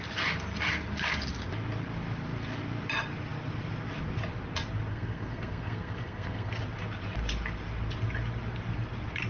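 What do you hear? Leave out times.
Sharp knocks and clicks against a glass mixing bowl as eggs are cracked into shredded cabbage and carrot and seasoning is added.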